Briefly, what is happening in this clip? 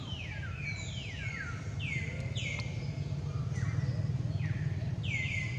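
Small birds chirping again and again: short falling chirps, often in quick pairs or threes, over a steady low rumble.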